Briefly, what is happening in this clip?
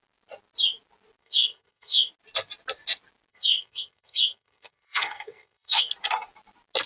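Juvenile European starling pecking at seed in the feeder tray, close to the feeder camera's microphone.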